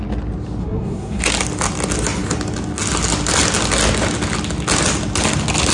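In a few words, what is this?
plastic pouch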